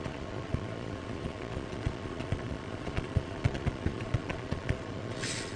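Typing on a full-sized, fully flexible rubber keyboard: a run of soft, irregular key taps, quickest in the middle.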